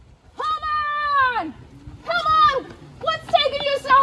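High-pitched voices calling out: one long held cry that drops in pitch at its end, a shorter second cry, then excited shouting near the end.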